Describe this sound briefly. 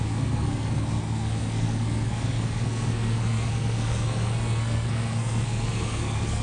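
Cessna 172's engine and propeller running steadily in flight, heard inside the cabin as an even, low drone.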